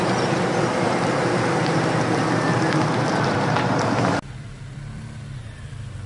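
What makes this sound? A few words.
motorcycle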